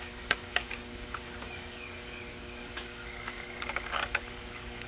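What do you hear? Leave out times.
Gravity-feed airbrush spraying orange paint in short hissing bursts, laying down the first coat of orange.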